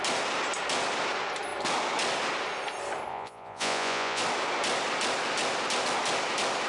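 Rapid gunfire from firearms at an indoor range, shots in quick succession with ringing echoes, broken by a short pause about three seconds in before the shooting resumes.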